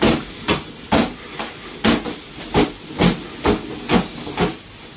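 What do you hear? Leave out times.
A barefoot person practising rapid karate kicks on a wooden floor.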